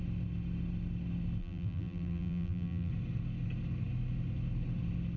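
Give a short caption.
Sports car engine running at a steady, unchanging pitch as the car drives, picked up loud and close by a camera on the bonnet.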